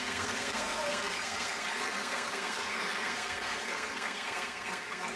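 Theatre audience applauding, a steady spread of clapping that tails off near the end.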